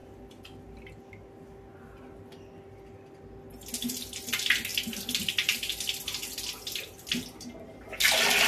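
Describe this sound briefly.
Broken rice being rinsed in a steel bowl at a kitchen sink.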